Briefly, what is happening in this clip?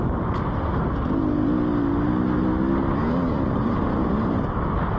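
2017 KTM 300 EXC's two-stroke single-cylinder engine being ridden, its revs climbing and dropping again and again as the throttle is opened and closed.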